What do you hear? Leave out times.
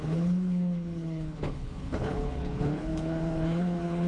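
Rally car engine heard from inside the cabin at stage speed. The revs are held high for long stretches and dip and pick up again several times.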